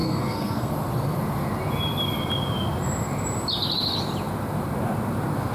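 Low, steady rumble of a distant approaching Class 66 diesel locomotive's two-stroke V12 engine, with birds chirping over it, the loudest chirp a little past the middle.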